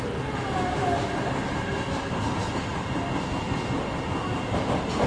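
Kita-Osaka Kyuko 9000 series subway train running steadily, heard inside the car: a continuous low rumble of wheels on rail and running gear, with a faint brief whine about half a second in.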